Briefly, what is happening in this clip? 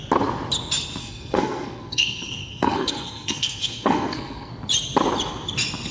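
Tennis rally on a hard court.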